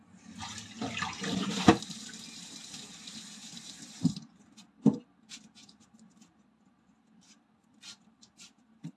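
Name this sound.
water tap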